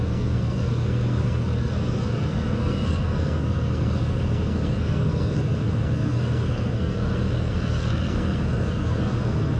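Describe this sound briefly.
Passenger train running along the track, heard from inside the carriage: a steady low rumble and hum.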